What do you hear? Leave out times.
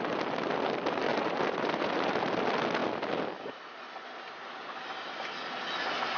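Double-stack intermodal container train passing close by, its wheels clattering rapidly over the rails.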